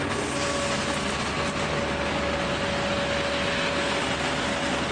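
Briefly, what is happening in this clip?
Ex-TEE Rheingold passenger coaches rolling past on the rails in a steady, continuous rumble of wheels and running gear.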